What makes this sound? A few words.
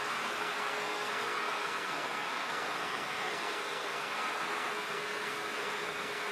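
vacuum cleaner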